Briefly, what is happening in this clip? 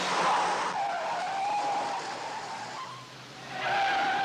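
Car tyres squealing during a car chase, in two long squeals.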